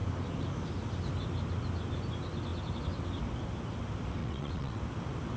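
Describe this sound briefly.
Outdoor air-conditioner condensing unit running: a steady low hum from the compressor and condenser fan with even fan noise over it.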